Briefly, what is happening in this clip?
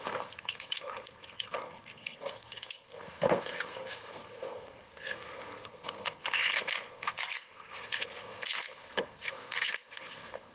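Glock 17T training pistol being reassembled by hand: scattered clicks and short scrapes as the recoil spring, slide and polymer frame are fitted together.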